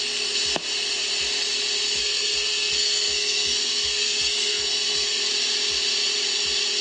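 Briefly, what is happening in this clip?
TIG welding arc from an AHP AlphaTIG 203Xi welding grade 5 titanium tubing, a steady hissing buzz.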